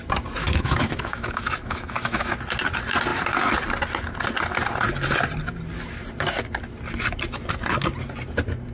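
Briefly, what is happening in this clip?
A cardboard-and-plastic blister pack is torn and peeled open by hand.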